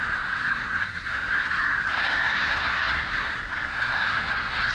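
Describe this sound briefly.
Honda X4 motorcycle's inline-four engine running steadily under way, mixed with steady wind rushing over the microphone.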